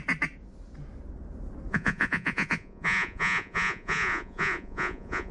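Mallard hen duck call blown by a hunter to work passing ducks: a quick run of short quacks, a second quick run, then slower drawn-out quacks that grow fainter toward the end.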